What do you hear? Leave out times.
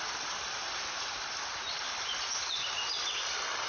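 Shallow river water running steadily around a kayak.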